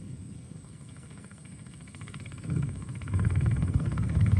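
A low rumble that grows louder about halfway through, with a faint, steady high-pitched whine behind it.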